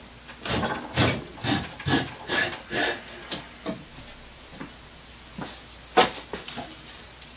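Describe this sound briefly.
A wooden axe handle being worked by hand: irregular knocks and clacks with two stretches of rubbing or scraping against the wood.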